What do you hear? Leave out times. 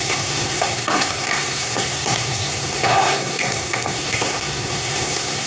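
Chopped food sizzling in hot oil in an aluminium pressure-cooker pot while a metal spoon stirs it, scraping and knocking against the pot's sides.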